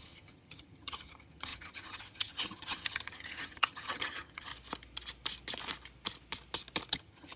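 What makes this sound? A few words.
paper sachet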